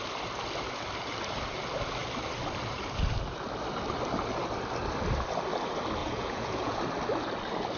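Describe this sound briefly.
Creek water running over a shallow, rocky riffle: a steady rushing.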